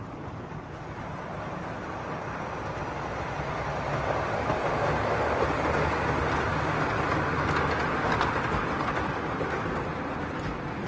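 On30 model freight train rolling past on the layout track: a steady rattle of metal wheels on rail that grows louder as the cars come by, is loudest with a few sharp clicks about five and a half to eight and a half seconds in, then eases off.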